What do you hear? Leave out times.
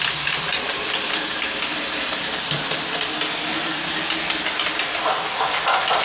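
Model railway sound: a DCC sound decoder playing a class 33's Sulzer diesel engine at idle through a small onboard speaker, with rapid clicking of a passing model train's wheels over the rail joints.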